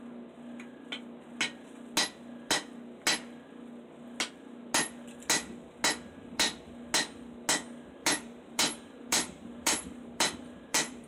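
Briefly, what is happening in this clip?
Hand hammer striking red-hot steel bar stock on the anvil of a bench vise, forging a blade blank.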